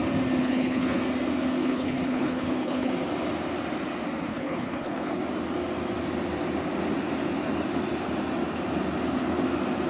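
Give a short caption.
Steady diesel engine drone of a Doosan DX300LC crawler excavator working, with a held low hum, and a Volvo articulated dump truck's engine running with it.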